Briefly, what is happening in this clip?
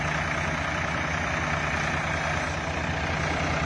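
Farm tractor's diesel engine running steadily as it drives a mounted groundnut-digger elevator, with a broad mechanical noise over the engine's low drone.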